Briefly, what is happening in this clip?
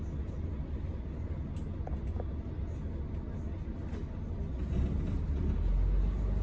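Inside a Volvo B12BLE bus on the move: its rear-mounted six-cylinder diesel and drivetrain run with a steady low rumble over road noise.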